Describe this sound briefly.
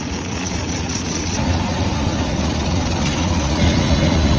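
Pneumatic right-angle die grinder running with a small abrasive disc against a cast aluminium engine cover, grinding out deep scratches. Steady running.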